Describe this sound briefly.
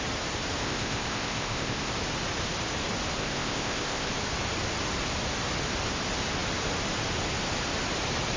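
Steady, loud white-noise hiss like static, strongest in the highs.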